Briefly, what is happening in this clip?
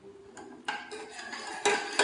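A metal spoon stirring liquid in a small steel saucepan, scraping and clinking against the pan in irregular knocks.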